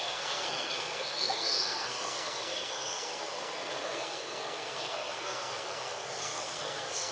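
Outdoor woodland ambience: a steady high hiss with a few short, high chirps, a cluster about a second in and a couple more near the end.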